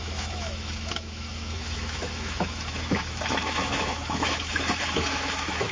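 Mucky filter water pumped out of a corrugated drain hose into a plastic bucket, sputtering and splashing as it starts to flow. It gets louder from about two and a half seconds in as the flow builds and the bucket begins to fill with solids-laden water.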